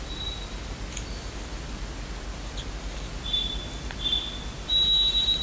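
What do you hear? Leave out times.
Low steady background hiss with a few short, high-pitched chirps.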